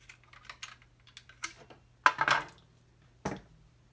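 Metal tape mechanism and plastic case of a Commodore C2N cassette drive being handled and set down on a wooden tabletop: a run of light plastic and metal clicks and rattles, a louder clatter a little past two seconds, and a single knock about three and a half seconds in.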